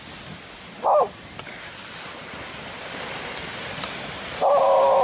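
A dog barks twice: a short bark falling in pitch about a second in, then near the end a longer bark held at an even pitch for under a second. Underneath, a steady wash of waves breaking on the shore.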